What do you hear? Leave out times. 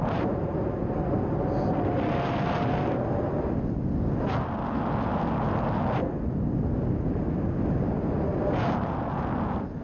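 Wind noise from airflow over the microphone of a paraglider pilot's camera in flight: a loud, steady rumble with several brief, sharper gusts.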